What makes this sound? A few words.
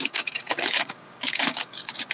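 pack wrapper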